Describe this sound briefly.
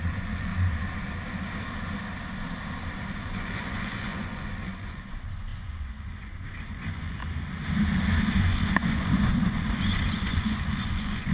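Skis hissing and scraping over groomed snow on a downhill run, mixed with wind buffeting the camera microphone.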